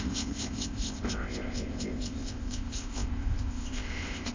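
Paintbrush bristles stirring and scrubbing wet watercolour paint in a palette well: faint, quick scratchy strokes, several a second, growing sparser near the end, over a steady low hum.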